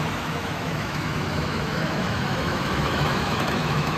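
Lionel O-scale 773 New York Central 4-6-4 Hudson model steam locomotive running along the track, its motor and wheels making a steady rumble that grows a little louder as it nears.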